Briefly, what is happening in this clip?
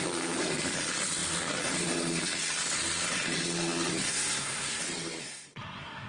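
Pressure washer jet blasting the bark off a log.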